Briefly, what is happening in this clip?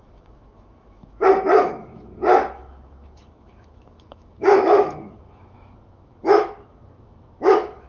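A big dog barking over and over.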